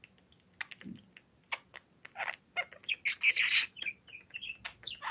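Budgerigar chattering and warbling in short, quick phrases, loudest around the middle. Light ticks in the first two seconds, from its claws and beak on the windowsill.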